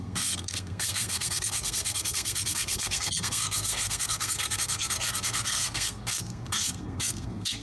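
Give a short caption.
Sandpaper rubbed back and forth over the lining of a motorcycle drum-brake shoe still fitted on the bike, scuffing off the burnt black outer layer of a shoe that slips and squeals.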